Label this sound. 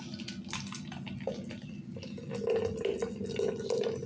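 pouring liquid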